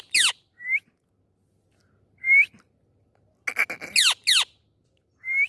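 Indian ringneck parakeet calling: two sharp calls sweeping steeply down in pitch, short rising whistled notes, then a quick run of clicks and two more sweeping calls, with pauses between.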